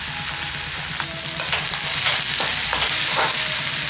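Chopped onions sizzling in hot oil with mustard and cumin seeds in a kadhai, freshly added. From about a second in, a slotted spatula scrapes the pan as it stirs them.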